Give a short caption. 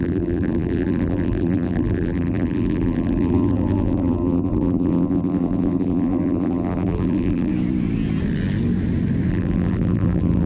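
A motocross bike's engine heard from its own onboard camera, racing hard. Its pitch rises and falls again and again as the throttle opens and closes and the gears change.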